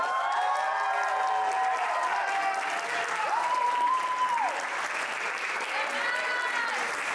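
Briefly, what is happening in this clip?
Audience applauding and cheering as a performance ends, with shouted whoops over the clapping.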